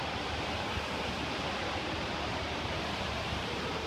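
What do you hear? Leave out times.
Pressure washer wand spraying a high-pressure water jet against a concrete ceiling: a steady, loud hiss without a break.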